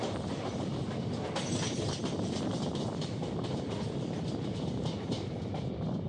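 Loud, steady rumble and rapid irregular clatter of train wheels over rail joints, heard from the open door of a moving Indian Railways passenger train. Another passenger train passes close alongside on the next track.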